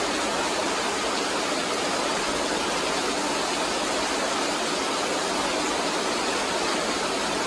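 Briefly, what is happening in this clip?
Heavy monsoon rain pouring steadily.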